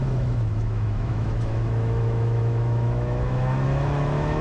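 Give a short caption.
The tuned 250 bhp diesel engine of a SEAT Ibiza, heard inside the cabin under hard acceleration.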